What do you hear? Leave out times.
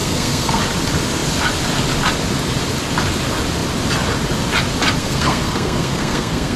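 Rice frying in a pot on a gas camping stove, a steady sizzling hiss, while a metal spoon stirs it with scattered scrapes and clinks against the pot.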